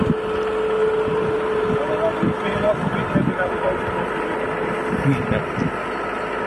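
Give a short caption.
New Holland tractor running in a grass silage clamp, a steady whine held throughout over the engine, with wind buffeting the microphone in irregular low gusts.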